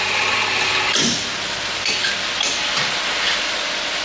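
Panoramic dental X-ray machine running as its arm swings around the patient's head: a steady hum that stops with a sharp click about a second in, then a few lighter ticks.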